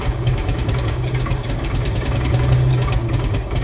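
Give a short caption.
David Brown 1690 tractor's six-cylinder diesel running roughly just after a cold start, firing on only a few of its six cylinders. The exhaust pipe is off, so the engine runs unsilenced; heard from inside the cab.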